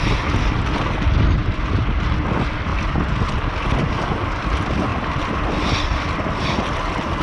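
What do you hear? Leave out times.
Wind buffeting the microphone of a moving bicycle, with steady tyre rumble and a few short clicks and rattles from the bike as it rolls over rough, cracked concrete.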